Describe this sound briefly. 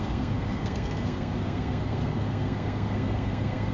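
Cab noise of a DAF XG+ truck cruising at steady speed: a constant low engine drone under tyre and road rumble, with a faint high whine for the first part.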